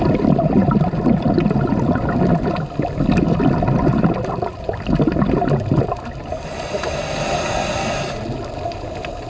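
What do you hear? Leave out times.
Scuba regulator breathing heard underwater.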